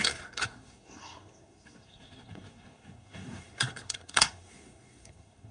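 Sharp metallic clicks and clinks of a ratchet, socket and extension on the engine, the loudest two about three and a half and four and a half seconds in. Near the start there is a short high-pitched wavy cry, twice.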